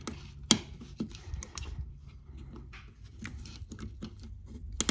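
Utility-knife blade tip clicking and scraping against the seam of an Apple AirTag's white plastic shell, prying at the small tabs that hold it together. Scattered small clicks, with a sharper one under a second in and two close together near the end.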